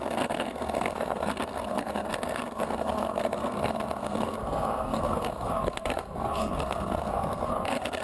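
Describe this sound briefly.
Steady rush of wind over the microphone of a camera on a racing bicycle at speed, mixed with the hum of road-bike tyres rolling over asphalt and brick-paved street.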